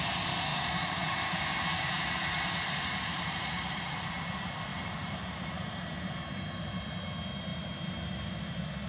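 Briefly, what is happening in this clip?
Twin Williams FJ44 turbofan engines of a Pilatus PC-24 jet running as it taxis, a steady turbine rush with a high, multi-tone whine.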